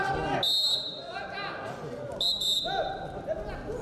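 A referee's whistle blown in two short, steady, high-pitched blasts about two seconds apart, stopping the action in a wrestling bout, over crowd voices in a hall.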